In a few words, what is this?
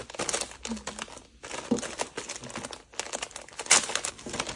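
plastic bag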